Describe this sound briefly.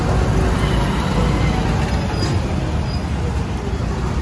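Diesel engines of a convoy of Preet 987 combine harvesters rolling past in mixed road traffic, a steady low rumble.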